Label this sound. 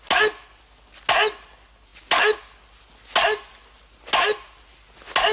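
sword strikes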